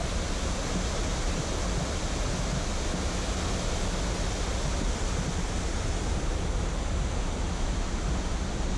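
Steady rushing of Upper Mesa Falls, a large waterfall on the Henrys Fork about 35 m high and 60 m wide, heard close up from an overlook beside the falling water: a loud, even wash of water noise with a deep low end.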